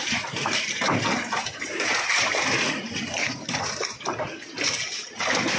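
Water splashing and sloshing against the side of a small boat, irregular, with small knocks.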